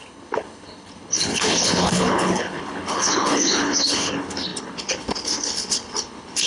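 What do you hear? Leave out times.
Small birds chirping in short bursts, mixed with scattered rustles and sharp clicks of dry leaves as a cat moves about and pulls at a dead bird.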